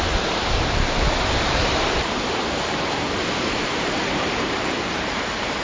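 Small sea waves washing onto a sandy beach in a steady hiss of surf. Wind buffets the microphone with a low rumble for the first two seconds or so.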